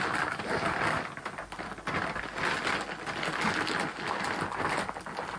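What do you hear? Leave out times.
Clear plastic bag crinkling and rustling in irregular crackles as hands rummage through it and pull an item out.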